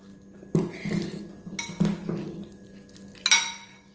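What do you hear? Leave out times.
Cutlery clinking and scraping against a ceramic bowl of fried noodles.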